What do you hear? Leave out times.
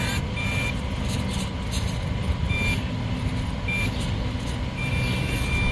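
Small electric RC rock crawler's motor and drivetrain whining as it climbs rocks. The high whine starts and stops several times with the throttle.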